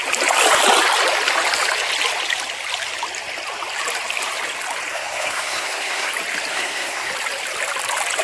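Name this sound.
ocean waves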